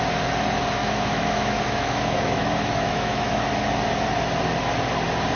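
Steady background noise: an even hiss with a faint low hum and a thin steady tone, unchanging.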